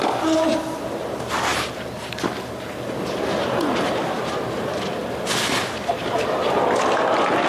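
Tennis ball struck by racquets in a rally on a clay court: a few sharp pops a couple of seconds apart. A low crowd murmur swells near the end as the point builds.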